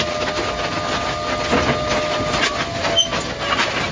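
Scattered metal clanks and knocks as a steel plate and tools are handled on a steel welding table, over a faint steady hum that fades out near the end.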